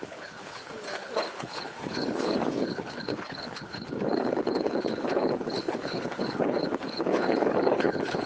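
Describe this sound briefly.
A horse cantering around a show-jumping course, its hoofbeats muffled on sand footing, with spectators chattering in the background.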